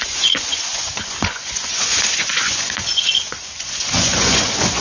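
Dry reed stems and grass rustling and crackling as someone pushes through them on foot, with irregular sharp snaps.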